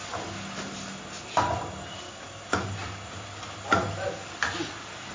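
Metal ladle stirring vegetables in a metal wok, knocking sharply against the pan four times, about a second apart, over a steady low hiss.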